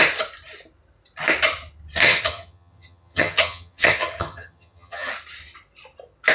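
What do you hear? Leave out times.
Kitchen knife cutting through watermelon and hitting the cutting board: about ten crisp chops at an uneven pace.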